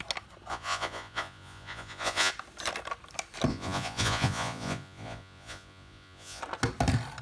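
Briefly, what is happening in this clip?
Hard plastic parts of a small Hello Kitty toy refrigerator being handled: irregular clicks, taps and knocks from its doors, drawers and loose pieces.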